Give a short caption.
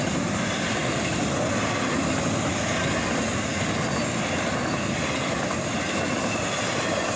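Intermodal freight cars, flatcars carrying highway trailers and double-stack container cars, rolling steadily past: a continuous, even rumble of steel wheels on rail.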